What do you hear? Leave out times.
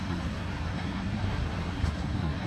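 Freight train cars rolling past: a steady, unbroken rumble of steel wheels on rail.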